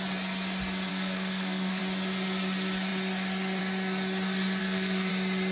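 Robot vacuum cleaner running on carpet: a steady motor whir, a constant low hum under an even hiss.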